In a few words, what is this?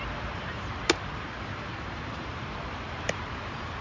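football catch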